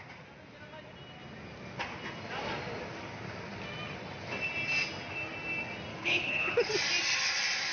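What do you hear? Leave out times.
Fire extinguisher discharging dry powder onto a burning scooter.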